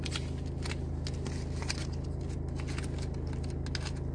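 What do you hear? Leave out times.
Crinkling and crackling of a small plastic collectible packet handled and torn open by hand, many short sharp crackles at irregular moments, over the steady low hum of the car.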